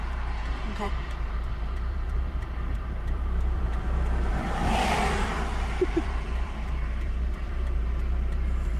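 Steady low road and engine rumble heard inside a moving car's cabin, with a rush of noise swelling and fading about four and a half seconds in as an oncoming vehicle passes.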